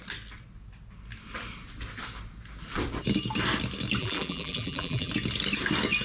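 A fork beating an egg in a bowl: rapid, continuous scraping strokes starting about two and a half seconds in, after a quiet start with a single click.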